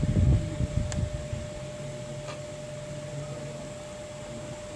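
Steady background hum with a thin, steady whining tone, like a small fan running. A few soft low bumps in the first second and a single faint click about a second in.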